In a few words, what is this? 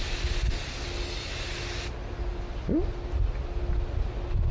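spray can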